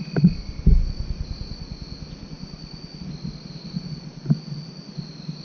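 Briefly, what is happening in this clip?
Insects calling in the woods: a steady high trill throughout.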